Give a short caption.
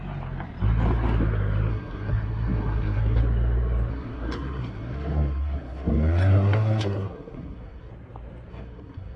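4x4 engine revving hard in several bursts under load as it tows another 4x4 up a steep off-road climb on a rope, quieter before and after. Scattered sharp clicks and knocks come through over the engine.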